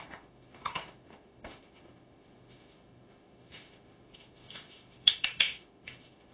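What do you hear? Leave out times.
Large plastic building blocks clicking and clattering as they are handled and pressed together.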